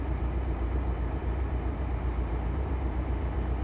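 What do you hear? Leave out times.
Caltrain diesel-electric locomotive standing still with its engine running: a loud, steady low drone that does not change, with a faint steady high whine above it.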